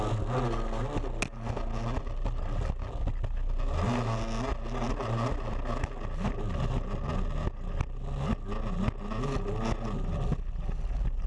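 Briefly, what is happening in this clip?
Stand-up jet ski engine heard close up from a camera on the craft, revving and running hard with its pitch rising and falling as the throttle is worked, over the rush of water and spray.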